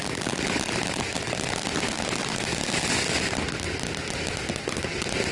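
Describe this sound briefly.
A 200-gram ground fountain firework spraying sparks with a dense, continuous crackle of rapid tiny pops.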